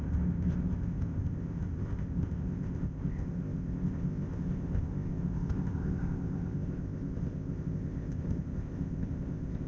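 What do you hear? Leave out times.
Jet airliner cabin noise during the takeoff roll and lift-off: a loud, steady, deep rumble of the engines at takeoff power and the wheels on the runway, heard from inside the cabin.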